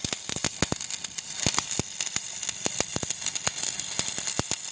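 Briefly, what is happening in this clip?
Stick (arc) welding with a 6013 electrode: after a few sharp clicks.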